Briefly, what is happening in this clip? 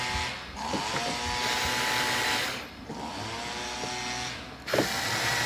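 Small cordless electric screwdriver driving screws into a plastic third brake light housing, its motor whining in about four short spurts with brief stops between, the pitch rising as it spins up again. The screws are run in gently so as not to over-tighten and crack the plastic.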